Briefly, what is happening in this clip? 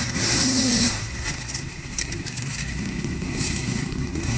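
Off-road dirt bike engines revving up and down.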